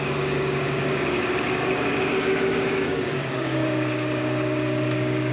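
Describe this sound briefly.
IH 3288 tractor's six-cylinder diesel engine running steadily, heard from inside the cab.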